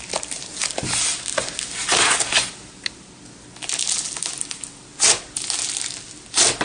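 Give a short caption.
Thick puff slime being stretched, folded and pressed by hand.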